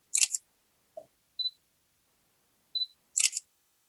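Camera shutters firing twice, about three seconds apart, each a quick double click, with short high beeps between them, against near silence.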